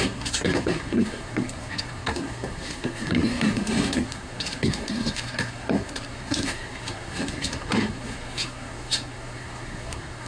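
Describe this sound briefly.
Beagle gnawing on a bone.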